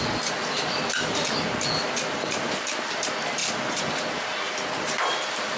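A hand tool scoring a large block of ice to split it: a run of quick, sharp scratching ticks on the ice, with two louder clicks, about a second in and about five seconds in, over steady background noise.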